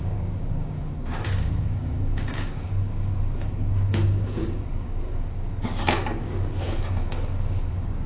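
An iPad Pro and its cardboard packaging being handled on a desk: scattered light clicks and taps, about six in all, over a steady low hum.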